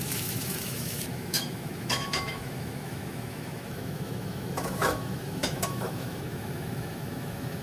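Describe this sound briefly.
Metal ladle and utensils clinking against a wok and pans, over a steady low hum.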